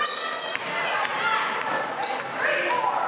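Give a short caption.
Sounds of a basketball game on a hardwood gym floor: a ball bouncing, brief sneaker squeaks, and players and spectators calling out.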